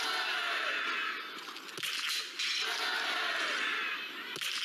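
Two sharp shots from small-bore .22 biathlon rifles fired in the prone position, about two and a half seconds apart, over steady crowd noise from the stands.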